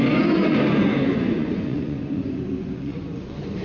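A group of voices making a loud, low, sustained rumbling vocal sound together, performing a hand-drawn graphic score; it eases off slightly after the first second.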